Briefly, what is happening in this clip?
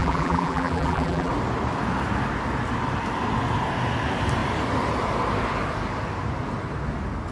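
Road traffic noise.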